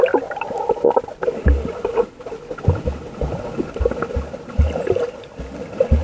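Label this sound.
water splashing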